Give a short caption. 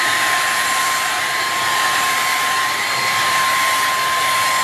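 Dyson V6 cordless stick vacuum running with a steady high whine over the rush of suction.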